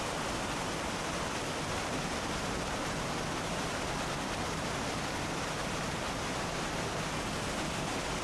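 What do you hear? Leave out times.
Small mountain creek rushing over boulders into a pool, a loud, steady sound of fast whitewater that does not change.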